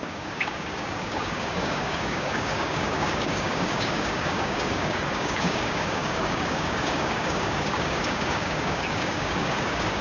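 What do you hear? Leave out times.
Steady rain falling, with scattered individual drops tapping sharply through it.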